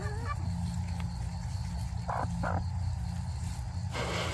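Free-range chickens clucking softly as they peck at bread, with two short rustles in the middle and a louder, longer rustle near the end.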